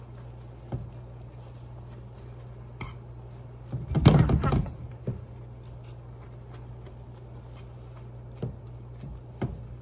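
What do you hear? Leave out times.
Utensils knocking and scraping against a skillet as wilting spinach is pushed down and stirred: scattered clinks.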